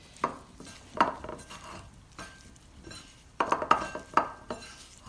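Cubes of paneer being mixed by hand with spice powders and ginger-garlic paste in a bowl: irregular soft knocks and rubbing as the cubes are turned, busiest about three and a half seconds in.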